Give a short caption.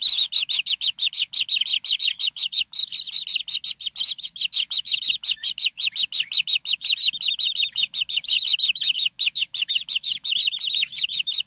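White-throated kingfisher nestlings begging for food from the parent at the nest: a rapid, continuous stream of high chirps.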